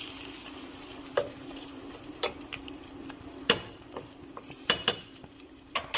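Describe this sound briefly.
Chicken and potato stew sizzling in a pan.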